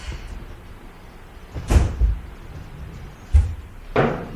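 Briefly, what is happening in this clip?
A handful of separate knocks and thumps from props and furniture being handled on a stage set.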